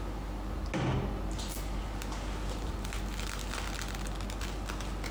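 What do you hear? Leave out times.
Pepperoni pizza slice being torn apart by hand.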